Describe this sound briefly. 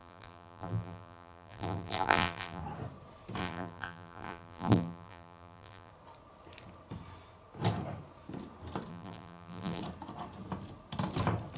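Plastic K'nex pieces clicking and knocking as they are handled and snapped together: irregular small clicks throughout.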